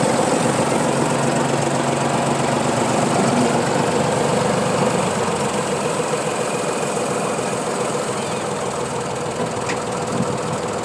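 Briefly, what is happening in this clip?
Tractor diesel engine running steadily with a knocking clatter while it pulls a towed earth scraper through the soil.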